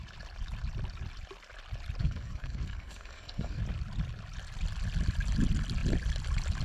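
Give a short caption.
Gusty wind buffeting the microphone: uneven low rumbling that swells and dips over a steady rushing hiss.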